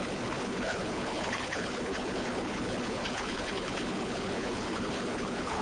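Steady hiss and background noise of a recorded 911 phone line with nobody speaking, with a few faint clicks. The level drops suddenly just before the end.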